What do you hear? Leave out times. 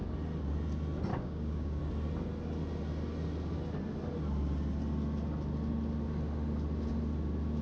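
Volvo excavator's diesel engine running steadily under hydraulic load.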